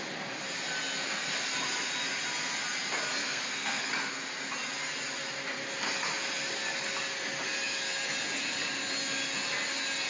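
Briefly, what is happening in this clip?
Pneumatic clamp cuber for concrete blocks running.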